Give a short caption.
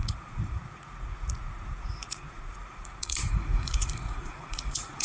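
Printed plastic wrapping being peeled by hand off a plastic capsule toy.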